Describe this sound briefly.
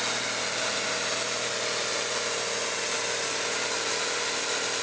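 Farm tractor engine running loud and steady at full throttle, under load, as it drags a weight-transfer pulling sled down a dirt track.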